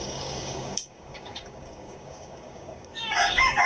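A rooster crowing once, starting about two and a half seconds in and lasting about a second and a half; it is the loudest sound here. Earlier, a sharp click about half a second in, after which the background hiss drops.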